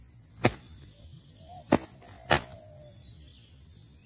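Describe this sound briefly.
Spotted doves.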